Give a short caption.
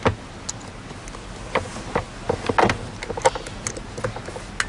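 Irregular light clicks and knocks.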